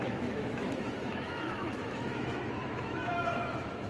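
Arena crowd hubbub: many voices talking and calling out at once, with no single speaker standing out.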